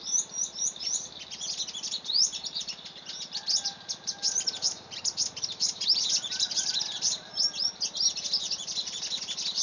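Sunbirds calling excitedly, a dense run of sharp, high chirps and short rising notes in quick succession. A faint, steady, lower whistle comes in twice in the middle.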